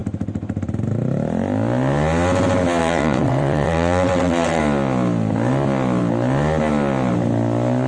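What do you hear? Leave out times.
Yamaha R15 V3's 155 cc single-cylinder engine blipped through a replica Austin Racing slip-on exhaust, with the muffler's sound valve open. It idles.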